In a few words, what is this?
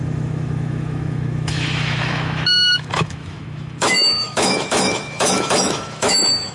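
pistol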